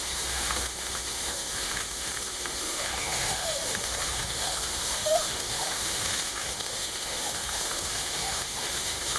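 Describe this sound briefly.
Splash-pad fountain jets spraying and pattering down onto wet rubber ground, a steady rain-like hiss, with children's voices and shouts in the background.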